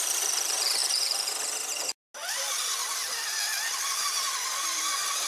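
Electric motor and geared drivetrain of a radio-controlled scale rock crawler whining as it drives, the pitch wavering with the throttle. The sound drops out for a moment about two seconds in, then resumes.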